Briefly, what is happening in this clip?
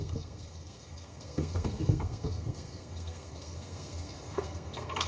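Water running at a kitchen sink, with a handful of sharp knocks and clinks of kitchenware spread through it.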